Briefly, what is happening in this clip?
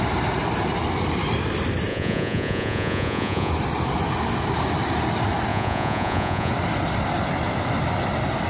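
Combine harvester running as it cuts and threshes standing rice: a loud, steady mechanical noise of engine and working machinery.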